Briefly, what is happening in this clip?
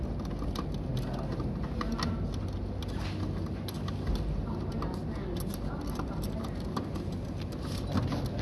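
Scattered light clicks and taps of pin-terminal test leads and a screwdriver being handled at a plastic terminal block, over a steady low hum.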